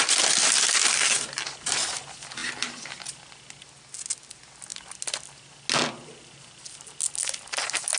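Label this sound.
paper bag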